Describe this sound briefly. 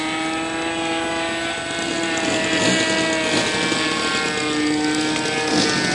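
Supertigre G90 two-stroke glow engine of a radio-controlled model F-14 in flight, a steady high buzz whose pitch shifts a little up and down as the plane manoeuvres.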